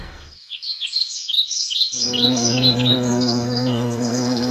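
Birds chirping in short, repeated falling notes, joined about two seconds in by the steady buzz of a bee.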